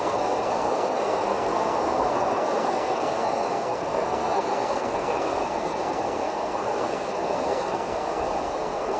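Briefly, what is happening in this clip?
Steady, even rushing of flowing water.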